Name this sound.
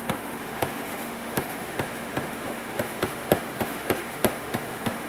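stylus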